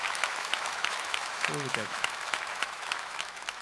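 Audience applauding, many hands clapping steadily and easing off toward the end, with a brief spoken sound about halfway through.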